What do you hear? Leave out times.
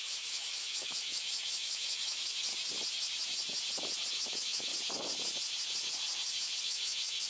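Asian elephant splashing in a pool.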